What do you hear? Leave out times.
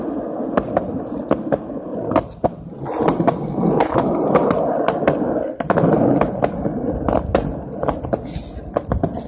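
Hard wheels rolling over pavement: a steady rumble with frequent sharp clicks, dipping briefly a few times.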